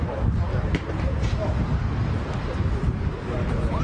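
Wind buffeting the microphone as a fluctuating low rumble, with faint distant voices.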